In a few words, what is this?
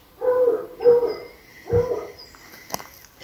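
animal call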